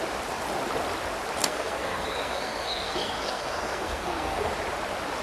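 Steady rush of a mountain stream's flowing water, with one faint sharp click about one and a half seconds in.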